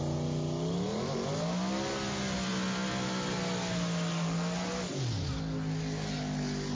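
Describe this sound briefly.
Drag-race cars' engines revving hard and running at full throttle, with tire squeal from burnouts.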